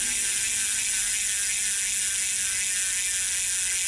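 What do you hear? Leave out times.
Koozer XM490 rear hub freewheeling, its freehub pawls clicking in a fast, even ratchet buzz as the folding bike's rear wheel coasts on a stand after being spun by the pedals. The clicking slowly fades as the wheel spins down.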